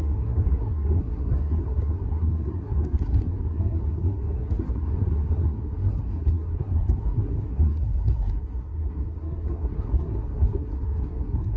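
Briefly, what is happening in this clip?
Cabin noise of a Boeing 737-8200 taxiing: a steady, loud low rumble from the wheels and the CFM LEAP-1B engines at low thrust, with a steady engine hum over it.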